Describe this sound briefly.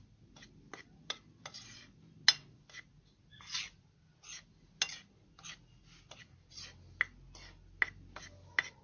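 Metal spoon mixing flour and cornstarch on a ceramic plate.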